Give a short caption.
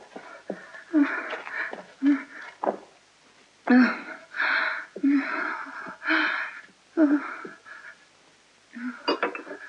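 A woman gasping and wheezing for breath in short, strained, voiced gasps one after another, as if choking.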